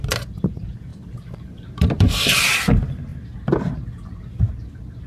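Scattered clicks and knocks as the lid of a resin rock hide in a reptile enclosure is handled and lifted off. About two seconds in there is a brief, loud, hiss-like rush of noise.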